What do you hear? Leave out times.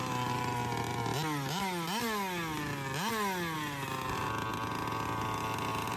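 The HPI Baja 5T's 30.5cc full-mod Zenoah two-stroke engine with a DDM Dominator pipe, blipped again and again so the pitch sweeps up and falls back.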